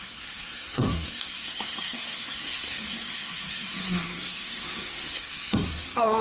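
Rice and onions sizzling in a frying pan, a steady hiss that goes on although the hob has just been switched off. There are two sharp knocks, about half a second in and near the end, and a brief vocal sound just before the end.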